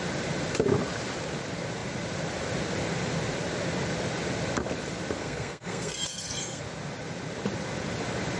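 Creek water rushing steadily over rocks, with a few knocks as stones are shifted by hand at the water's edge. A brief high ringing squeal sounds about six seconds in.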